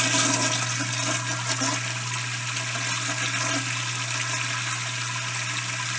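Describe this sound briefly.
Five-gallon high-volume toilet flushing.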